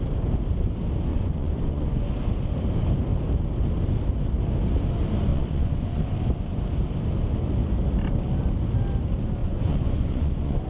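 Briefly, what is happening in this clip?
Airflow buffeting the microphone of a camera mounted on a hang glider in flight: a steady, loud rushing of wind noise, heaviest in the low end.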